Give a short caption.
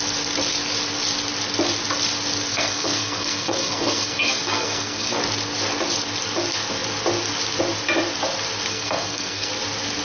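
Chopped onions and green chillies sizzling in hot oil in a nonstick kadai, with a spatula stirring and scraping them now and then in short clicks.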